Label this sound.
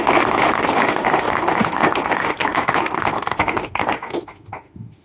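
applause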